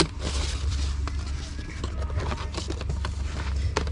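Items being handled and rummaged through in a storage box: a sharp knock just after the start, a brief rustle of packaging, then scattered light clicks and taps, over a steady low hum.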